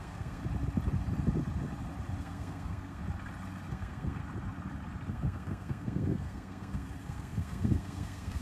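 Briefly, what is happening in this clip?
Kubota DC-70 Plus combine harvester's diesel engine running steadily while harvesting rice, with wind gusting on the microphone.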